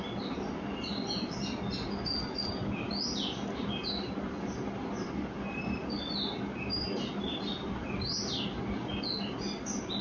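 Small birds chirping faintly: many short, high, irregular chirps, with a steady low hum underneath.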